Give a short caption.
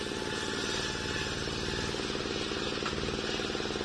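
Homemade table circular saw, driven by a small stationary engine, running steadily while ripping waru wood slabs.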